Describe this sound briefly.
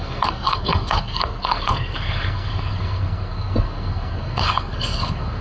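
A small spoon clicking and scraping against a small plastic cup as minced garlic is scooped out and tapped off, in three short runs of quick sharp clicks.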